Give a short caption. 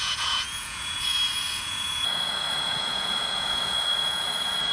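Handheld Max Pump electric air pump running, a steady high whine over a rush of air as it inflates an air mattress through its valve.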